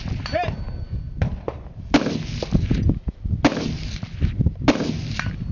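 A string of gunshots about a second or two apart, some followed by a short metallic ringing ping as a steel target is hit.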